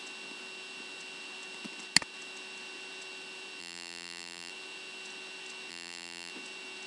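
Steady faint electrical hum and hiss, with one sharp click about two seconds in.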